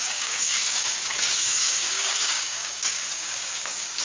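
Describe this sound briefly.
Ice hockey play on an indoor rink: skate blades scraping and carving the ice over a steady high hiss.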